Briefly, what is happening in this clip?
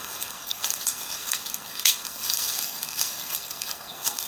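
Footsteps pushing through dry forest undergrowth: leaves and brush rustling, with a few sharp snaps.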